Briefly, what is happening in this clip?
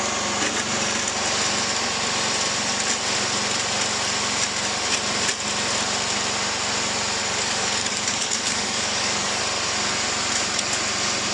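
John Deere GT262 garden tractor's engine running steadily while it pushes snow with its front blade.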